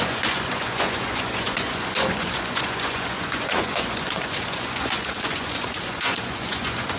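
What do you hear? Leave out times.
Hailstorm.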